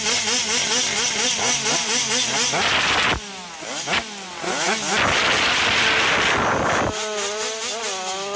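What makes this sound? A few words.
moped engine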